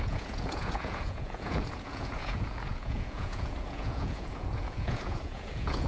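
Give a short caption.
Mountain bike riding fast down a dirt and gravel trail: wind rushing over the microphone, tyres rolling over the ground, and the bike rattling and knocking over bumps.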